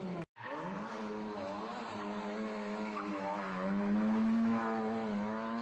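Lada 2107 rally car engines running at high revs through a corner, their pitch rising and falling with throttle and gear changes. The sound cuts out abruptly for an instant under half a second in, between two cars' passes.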